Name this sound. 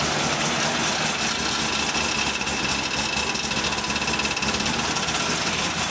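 truck engine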